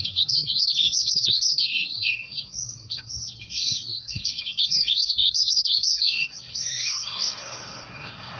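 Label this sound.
songbird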